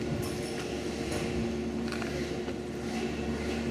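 Steady machinery hum from the gondola terminal, holding two constant tones over a low rumble, with a few faint light clicks.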